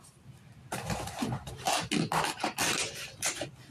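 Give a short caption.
Cardboard scraping and rustling as a small cardboard box is pulled out of a corrugated shipping carton.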